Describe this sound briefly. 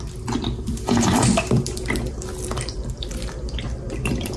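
Soapy sponges in a plastic bucket being worked by hand.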